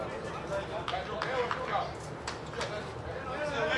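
Men's voices talking and calling across an amateur football ground, with about six sharp clicks near the middle, in two quick runs of three.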